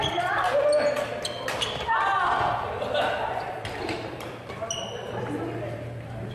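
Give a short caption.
Badminton rackets striking a shuttlecock, heard as sharp irregular smacks through a rally, mixed with players' voices calling out, in a large echoing sports hall.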